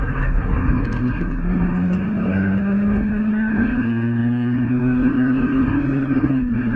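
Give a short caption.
Peugeot 106 rally car's engine driven hard, heard from inside the cabin.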